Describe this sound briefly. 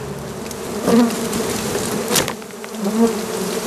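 A swarm of small honeybees buzzing steadily around their exposed comb, with single bees droning close past now and then. A few sharp snaps and clicks come as the comb is cut and pulled from the twigs.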